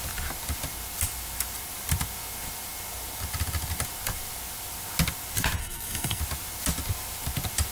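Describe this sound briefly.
Typing on a computer keyboard: irregular key clicks.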